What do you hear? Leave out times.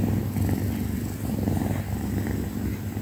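Kitten purring steadily at close range while dozing.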